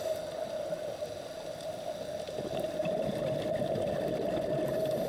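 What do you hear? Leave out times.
Underwater breathing through a scuba regulator.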